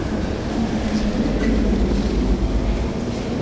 Freiberg, terra mineralia, Ausstellungsraum der Asteroiden - Freiberg, tterra mineralia, Ausstellungsraum der Asteroiden